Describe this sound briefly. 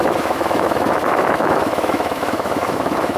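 Dirt bike engine running as the bike rides along a paved road, mixed with wind rushing over the onboard microphone.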